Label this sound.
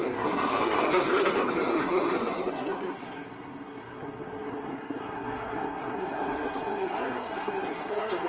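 race cars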